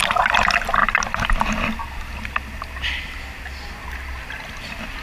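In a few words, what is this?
water splash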